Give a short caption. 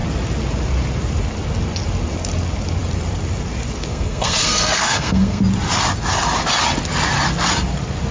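Metal pizza peel scraping over the baking stone of a Dracarys Nero gas pizza oven as the pizza is turned and lifted. The scraping comes in bursts.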